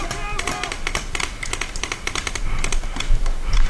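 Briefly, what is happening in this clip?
Paintball markers firing across the field: many rapid, irregular sharp pops.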